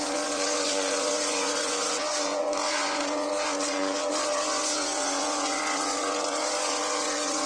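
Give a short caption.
Steady mechanical drone of a running motor or engine: an even, unbroken hum with several steady tones.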